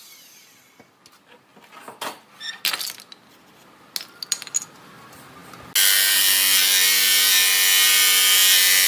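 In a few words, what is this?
power saw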